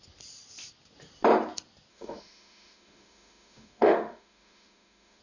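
Darts thudding into a dartboard: two sharp knocks about two and a half seconds apart, with a fainter knock shortly after the first.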